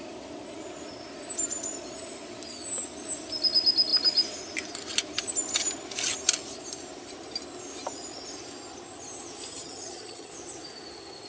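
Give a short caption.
Wild birds singing and chirping over a steady low rushing noise, with a few sharp clicks.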